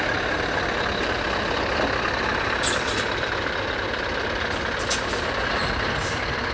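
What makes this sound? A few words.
truck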